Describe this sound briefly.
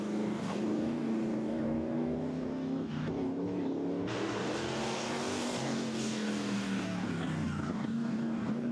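Vintage racing car's engine running hard, its revs rising and falling through several gear changes.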